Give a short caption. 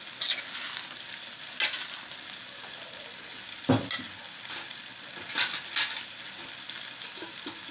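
Chop suey vegetables (cabbage, broccoli, cauliflower) sizzling as they stir-fry in a large aluminium wok.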